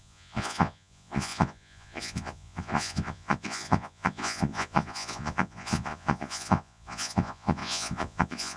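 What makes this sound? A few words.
ratchet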